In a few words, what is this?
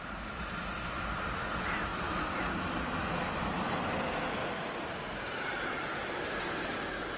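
freight train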